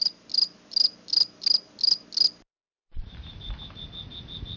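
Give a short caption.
Crickets chirping.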